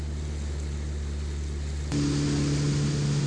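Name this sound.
jet ski engine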